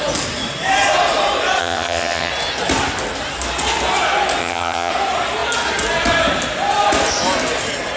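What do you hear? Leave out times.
Balls bouncing on a hardwood gym floor, sharp thuds repeated at irregular intervals, echoing in a large hall over a continuous babble of voices.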